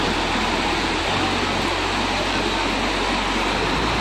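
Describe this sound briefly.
Dassam Falls, a waterfall spilling over stepped rock ledges, rushing steadily with an even, unbroken wash of water noise.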